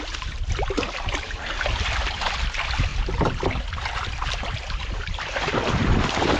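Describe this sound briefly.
Shallow river water splashing and sloshing around a seine net packed with live vendace as it is worked by hand, with wind rumbling on the microphone.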